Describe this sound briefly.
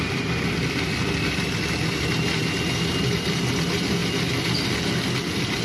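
Silvercrest Monsieur Cuisine Connect food processor's motor and blade running at speed 7, blending a thick paste of ground hazelnuts, cocoa, erythritol and oil.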